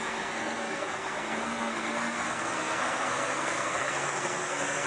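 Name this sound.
truck engine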